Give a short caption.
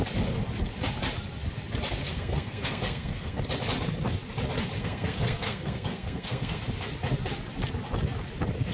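Electric local train running at speed, its wheels clattering and clacking over rail joints and points, with another train passing close alongside on the next track.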